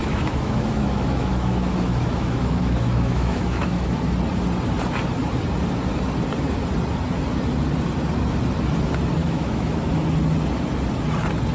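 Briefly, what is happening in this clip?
Steady low rumble of a motor vehicle running in the background, with a few faint light clicks.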